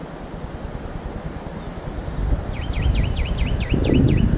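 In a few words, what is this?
wind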